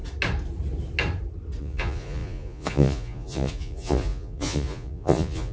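Footsteps and light knocks as a person walks across a bedroom floor: a series of short, irregular thuds and clicks.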